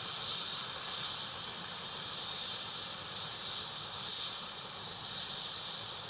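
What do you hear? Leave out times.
Bell 222/230 twin-turbine helicopter running up on the ground.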